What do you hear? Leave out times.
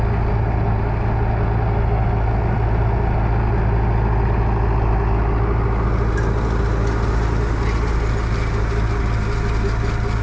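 David Brown tractor engine running steadily as it pulls a rotary hay bob through cut hay, with scattered clicks and rattles over the engine note.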